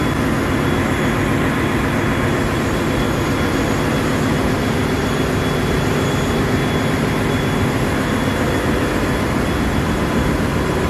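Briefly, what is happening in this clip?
Steady drone of running machinery in a ship's engine room, with several constant hum and whine tones.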